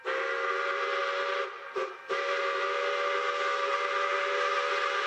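Steam locomotive's chime whistle, several notes sounding together: a blast of about a second and a half, a very short toot, then a long blast of about three and a half seconds.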